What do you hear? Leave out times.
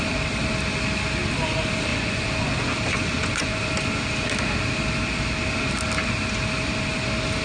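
Steady low workshop hum.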